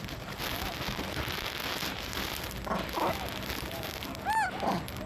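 Young long-tailed macaque crunching and chewing a bite of apple for the first couple of seconds, then a few short high monkey squeaks, the clearest about four and a half seconds in.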